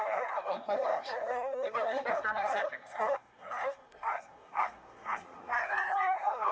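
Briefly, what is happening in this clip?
A team of harnessed sled dogs barking and yelping nonstop, many voices overlapping, as the excited dogs wait to start a race. A steady low hum runs underneath through most of it.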